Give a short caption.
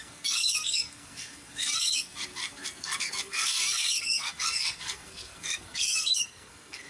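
A flock of rainbow lorikeets screeching and chattering, high calls coming in repeated short bursts one after another.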